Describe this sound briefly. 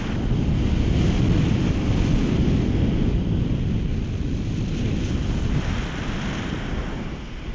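Wind buffeting an action camera's microphone in paraglider flight.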